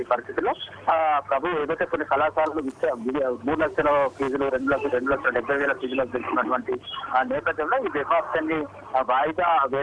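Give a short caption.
A man speaking continuously over a telephone line, the voice narrow and thin.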